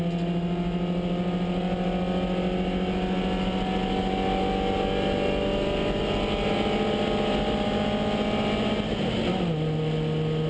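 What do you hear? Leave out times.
Porsche 924 race car's four-cylinder engine heard from inside the cockpit, running hard.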